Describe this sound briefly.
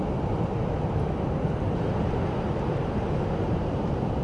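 Ocean surf making a continuous, even, low rush, with no single wave standing out.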